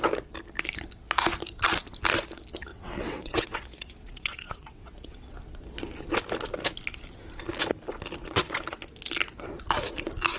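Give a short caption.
Close-miked eating.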